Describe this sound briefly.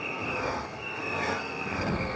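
A pack of Gen3 Formula E race cars passing at speed, their electric drivetrains whining high.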